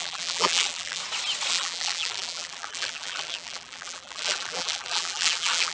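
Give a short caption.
A young chicken peeping in short, high, rising chirps, over rustling and crackling of dry leaves and hay as a piglet roots and eats at a pumpkin.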